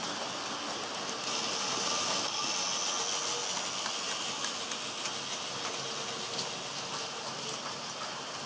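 HO scale model train running along the track: a steady rolling rattle of small metal wheels on the rails with faint clicks, and a faint motor hum.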